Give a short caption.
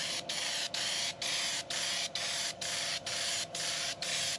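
Hobby spray gun spraying thin leather finisher onto leather seats.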